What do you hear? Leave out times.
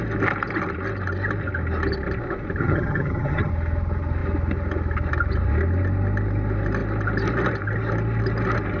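A Polaris RZR side-by-side's engine runs at a low, uneven pace over a rough dirt trail, its drone stepping up and down in pitch several times as the throttle changes. Frequent short rattles and knocks come from the bumpy ride.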